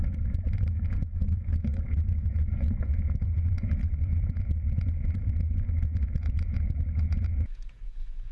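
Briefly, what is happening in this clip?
Mountain bike rolling fast over a dirt singletrack, heard on an action camera as wind buffeting and trail rumble.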